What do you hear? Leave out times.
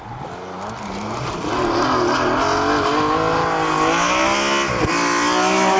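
BMW 3 Series rally car engine at full acceleration, approaching and growing steadily louder.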